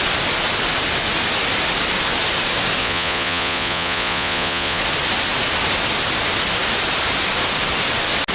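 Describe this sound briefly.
Steady white noise: an even, unchanging hiss, strongest in the highs.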